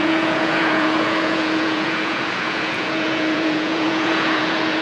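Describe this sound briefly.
Jet engines of a Boeing 767-300ER airliner rolling out on the runway just after touchdown.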